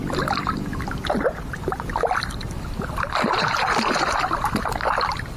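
Hooked barracuda thrashing and splashing at the surface beside the boat, with repeated splashes and a longer, louder stretch of splashing about three seconds in.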